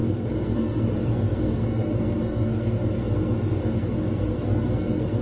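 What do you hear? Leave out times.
Lathe running steadily, spinning a glitter resin pen blank on a mandrel while a turning tool cuts it down.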